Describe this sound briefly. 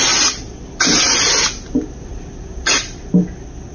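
Aerosol can of hydro-dipping activator sprayed over the floating print film to soften it for dipping.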